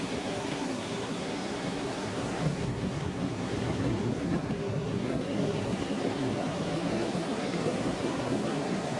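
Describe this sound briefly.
Ocean surf breaking and washing up on a sandy beach, a steady rushing noise, with wind buffeting the microphone.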